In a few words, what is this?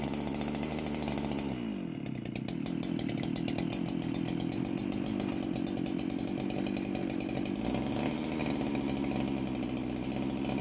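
chainsaw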